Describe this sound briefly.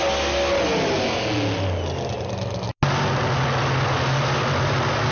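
Supercharged V8 drag-racing engines.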